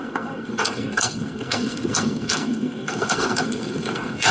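Metal barbecue tongs clicking and tapping on the grate of a small charcoal grill as meat is turned: light irregular ticks, then two sharper clicks near the end.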